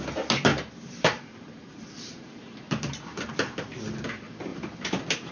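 Plastic clicks and knocks of a Miele S8 cylinder vacuum cleaner's wand and hose being folded down and clipped into its storage position: a string of irregular sharp clicks, the loudest about half a second in.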